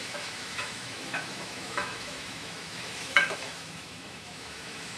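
Marinated chicken pieces sizzling in hot oil and onion masala in a stainless steel frying pan, a steady sizzle, while a spoon stirs them. The spoon knocks against the pan a few times, loudest a little over three seconds in.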